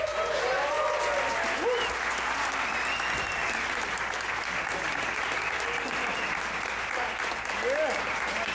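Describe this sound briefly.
Audience applauding, a dense, steady clapping that starts suddenly.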